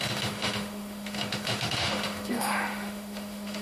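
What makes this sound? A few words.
animal skinning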